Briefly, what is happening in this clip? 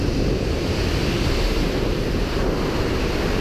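Freefall wind blasting over a GoPro action camera's microphone during a skydiving tracking jump: a loud, steady, deep rush.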